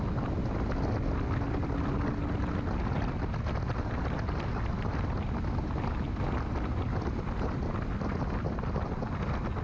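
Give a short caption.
Loud, steady wind rush on the microphone over a motorcycle running at road speed: the BMW R1150 GS Adventure's boxer-twin engine droning under the wind.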